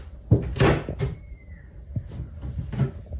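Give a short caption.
A door being handled and walked through: several knocks and thuds.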